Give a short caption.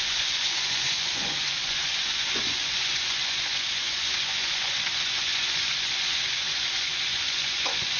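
Vegetables stir-frying in a nonstick pan: a steady sizzle.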